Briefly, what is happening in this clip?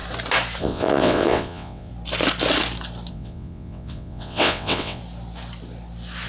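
Plastic zip bags of kit parts crinkling and crackling as they are handled and set back into a cardboard box.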